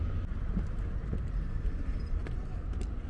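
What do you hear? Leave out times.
Steady low rumble of wind and handling noise on a handheld microphone carried along on foot, with a few light footsteps on stone paving.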